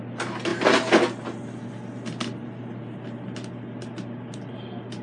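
Kitchenware handled on a countertop: a scraping clatter about a second in, then a few light knocks, over a steady low hum.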